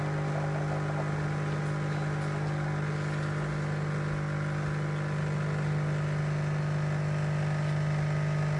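Nescafé Dolce Gusto capsule coffee machine's pump buzzing steadily while it dispenses a hot chocolate into the mug.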